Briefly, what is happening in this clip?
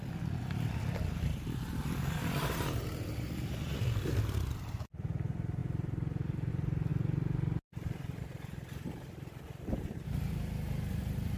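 Motorcycle engines running on a rough dirt trail.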